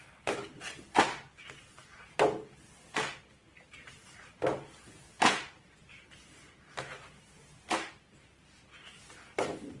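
Pages of a pad of decorative papers being turned one by one: about ten short flips, roughly a second apart.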